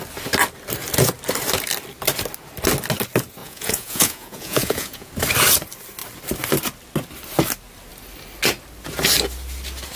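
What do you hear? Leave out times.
Packing tape being cut and torn off a cardboard shipping box, with crinkling tape and cardboard flaps scraping and rustling as the box is opened, in irregular bursts.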